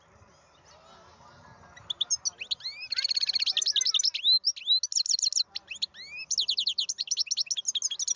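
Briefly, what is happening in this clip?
Wild-caught European goldfinch singing: phrases of fast twittering, trills and rapidly repeated notes in loud bursts, broken by short pauses.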